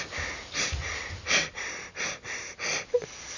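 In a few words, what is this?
breathing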